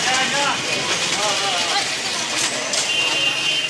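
Street noise with people talking in the background and traffic, and a high-pitched horn sounding for about a second near the end.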